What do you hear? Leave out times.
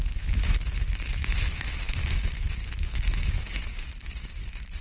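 Strong wind buffeting the microphone with a heavy low rumble, and a hissing crackle of wind-driven snow and ice crystals that swells and fades with the gusts.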